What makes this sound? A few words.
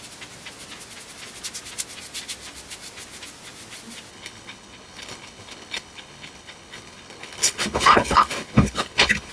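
wood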